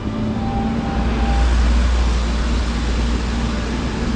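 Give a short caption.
A road vehicle passing close by on a city street.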